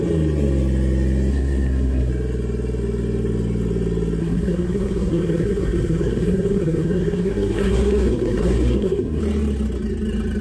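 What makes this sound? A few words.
car engine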